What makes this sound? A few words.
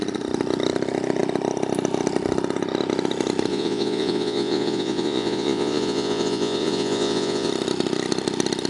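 RC plane engine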